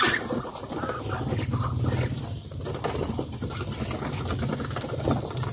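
Muscovy ducks and chickens feeding from a concrete grain trough: a dense, continuous patter of small clicks as bills peck and dabble in the grain, with one louder brief sound just after the start.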